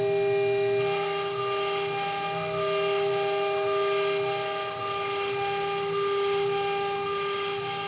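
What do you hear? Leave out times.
CNC router spindle running with a steady whine of several overlapping tones while its engraving bit cuts into a brass plate, over a hiss from the cutting.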